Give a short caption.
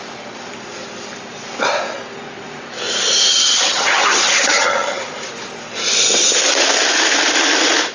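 A person burping.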